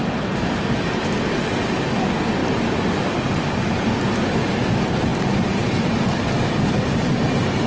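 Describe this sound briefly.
Heavy rain drumming steadily on an umbrella over the rumble of LHB passenger coaches rolling slowly past on the track.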